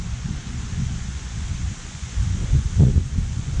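Wind buffeting the microphone outdoors: a low, uneven rumble that gusts louder about three seconds in.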